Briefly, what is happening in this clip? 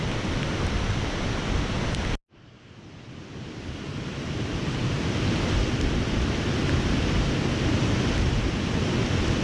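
Steady rushing of a swollen, muddy stream in flood, mixed with wind on the microphone.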